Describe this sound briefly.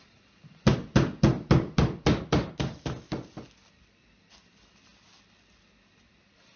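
Metal meat mallet pounding chicken breast fillets through plastic wrap on a wooden board to thin them.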